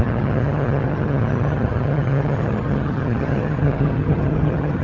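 Road traffic running close by: a steady hum of vehicle engines over road noise, swelling slightly about four seconds in.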